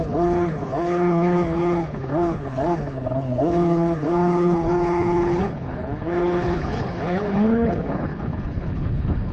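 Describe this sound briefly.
Small 50 cc two-stroke motocross bike engines (KTM 50 SX) revving hard on the track, the high-pitched engine note climbing and dropping again and again with the throttle.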